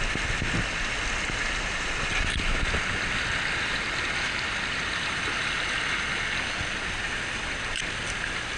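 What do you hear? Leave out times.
Shallow rocky stream rushing and burbling steadily over rocks.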